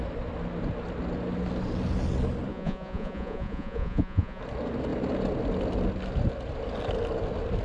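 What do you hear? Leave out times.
Ride noise of a Pars Yimi S600 three-wheeled electric scooter: a steady low hum and rumble of the wheels on the street, with a few sharp jolts and wind on the microphone.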